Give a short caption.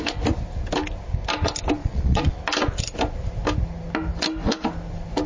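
Socket ratchet clicking in bursts as the bolts on the hose-fitting flanges are tightened.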